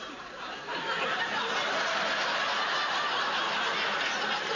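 Studio audience laughing, a long steady wave of laughter that dips briefly at the start and swells again about a second in.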